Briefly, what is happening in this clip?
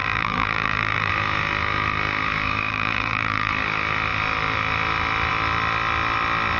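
Single-cylinder Briggs & Stratton Raptor kart engine running flat out onboard during a race, its pitch rising and falling gently through the corners.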